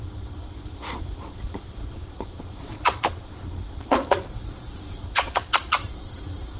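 Teacup Maltipoo puppy giving short, sharp squeaks: a pair, another pair, then a quick run of four. A louder noisy burst comes near the end.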